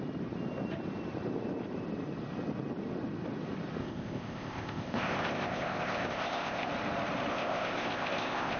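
Steady engine rumble with wind noise on the microphone. About four and a half seconds in it cuts abruptly to a louder, hissier rush of noise.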